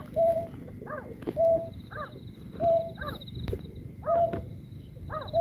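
White-breasted waterhen calls: a two-part note, a rising-and-falling syllable then a short level one, repeated over and over. A faint high pulsing trill runs underneath, and there is one sharp click about two-thirds of the way through.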